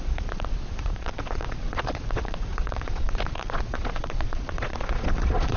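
Irregular soft ticks and taps, then footsteps crunching and rustling through dry grass on a desert trail from about four and a half seconds in.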